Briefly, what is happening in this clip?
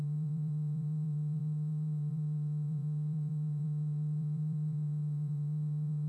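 A steady low electrical hum: one loud, unchanging low tone with fainter higher overtones, holding an even level throughout.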